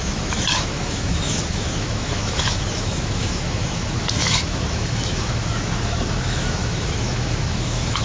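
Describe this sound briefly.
Birds chirping again and again in short, high, falling calls over a steady low rumble.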